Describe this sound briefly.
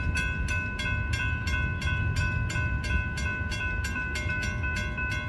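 Railroad grade-crossing warning bell ringing in fast, even strokes with the gates down, signalling an approaching train.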